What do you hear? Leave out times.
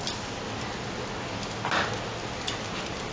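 Wood fire in an open fireplace crackling, with scattered sharp pops of burning logs.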